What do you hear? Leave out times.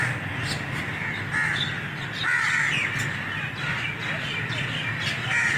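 Birds calling as they flock into the trees to roost at dusk: scattered calls.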